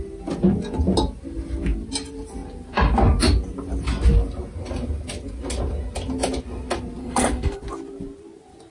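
Kitchen clatter: a frying pan and other cookware knocked and set down on a stove, a scatter of sharp knocks and clicks, the loudest about two and a half seconds in and again near seven seconds in.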